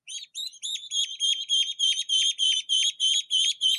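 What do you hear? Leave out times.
A run of animal calls.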